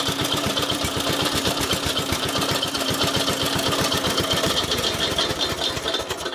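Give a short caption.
Single-cylinder air-cooled engine of an old Howard rotary tiller running with a rapid steady beat.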